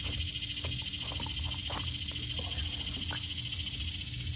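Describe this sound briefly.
A chorus of insects buzzing in a high, even drone that swells, eases off.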